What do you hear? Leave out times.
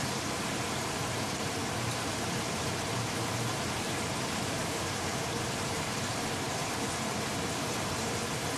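A steady, even hiss that holds one level throughout, with a few faint steady tones under it.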